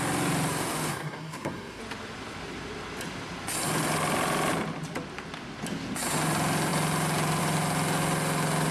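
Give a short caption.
HighTex FIBC700 two-needle, four-thread chain-stitch big-bag sewing machine stitching heavy webbing. It runs at speed in starts and stops.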